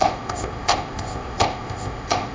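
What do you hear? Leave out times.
A Honda motorcycle's front brake lever being pumped steadily to flush and bleed the brake fluid.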